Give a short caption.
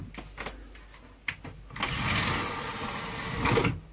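Pioneer CLD-2950 LaserDisc player's disc-loading mechanism at work: a small motor and gear train whirring in three runs, with clicks and clunks between them, as the disc is drawn in and set under the clamp.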